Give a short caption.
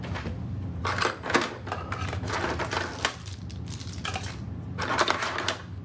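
Hard plastic cart parts being handled: shelf panels and small plastic fittings knocking and rattling together in irregular clusters of sharp clicks and clatters.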